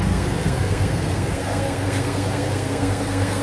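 Steady low hum with an even hiss: aquarium air pumps running and sponge filters bubbling.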